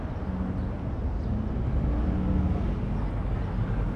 Berlin: Vermessungspunkt Friedelstraße / Maybachufer - Klangvermessung Kreuzkölln ::: 08.05.2012 ::: 16:00
Berlin, Germany, 8 May 2012, 16:00